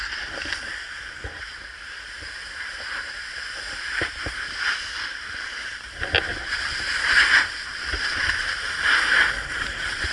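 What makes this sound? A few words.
snowboard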